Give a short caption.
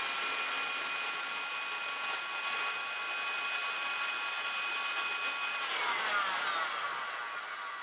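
Vacuum-cleaner motor on ceramic ball bearings, fed about 100 V from a bench power supply.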